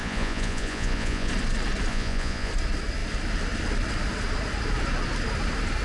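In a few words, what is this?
bicycle ride noise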